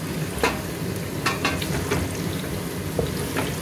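Sliced onions and garlic sizzling in hot oil in a stainless steel pressure cooker as they brown. The sizzle grows louder right at the start, and a spatula stirring them scrapes and knocks against the pot several times.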